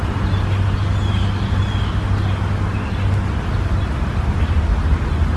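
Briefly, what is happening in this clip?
Steady outdoor background rumble.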